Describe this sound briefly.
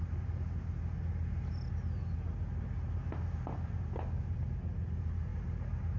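Diesel engine of a heavy 8x8 military truck (the Caesar howitzer's carrier) idling steadily with a low hum.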